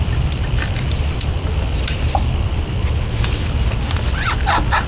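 Light, scattered clicks of pliers working a coolant hose clamp at the thermostat housing, over a steady low hum. Near the end a crow caws several times.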